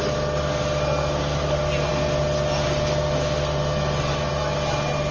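Automatic vacuum membrane press running: a steady machine hum with a few held tones.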